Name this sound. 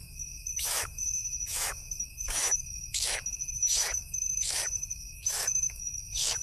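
owl chicks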